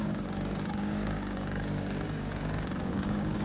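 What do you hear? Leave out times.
Motorcycle engine running steadily, its pitch wavering slightly.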